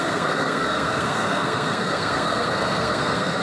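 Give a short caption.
LPG gas burner with a 45 mm nozzle firing into a brick forge.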